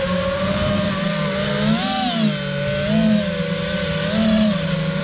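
FPV quadcopter's iFlight Xing 2306 2450kV brushless motors whining as they spin Ethix S4 props, the pitch swelling and dropping with throttle: one clear rise and fall about two seconds in, and smaller swells twice after it.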